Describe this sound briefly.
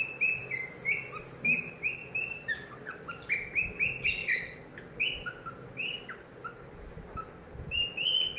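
Cockatiel singing: runs of short, quick whistled chirps, many notes gliding down or up in pitch, with brief pauses between runs.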